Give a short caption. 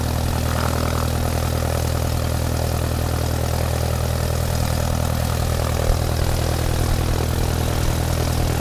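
Small DC hobby motor spinning a toy helicopter's wooden-stick rotor blades, running steadily at a constant speed.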